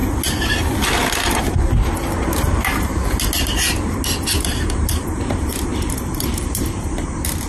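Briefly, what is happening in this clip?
Plastic Lego Technic pieces clicking and clattering as they are handled and fitted together: irregular sharp clicks.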